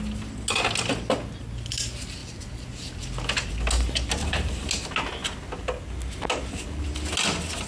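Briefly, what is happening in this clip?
Scattered plastic clicks and knocks from gloved hands and a screwdriver working parts loose inside an HP LaserJet M712/M725 printer's fuser bay.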